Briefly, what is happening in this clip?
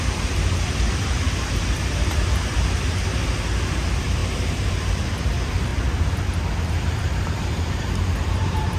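Steady roadside traffic noise with a constant low rumble and hiss.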